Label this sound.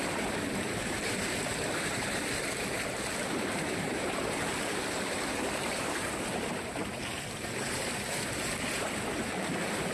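sea waves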